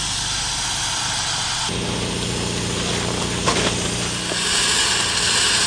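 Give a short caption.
Steel fabrication work cut together.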